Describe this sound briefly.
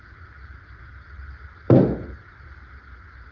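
Small parts of a Tippmann TiPX paintball pistol being handled and fitted by hand.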